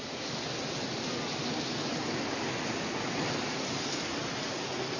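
Heavy rain pouring down while a fresh gust of storm wind comes through, a steady rushing noise that swells a little during the first second.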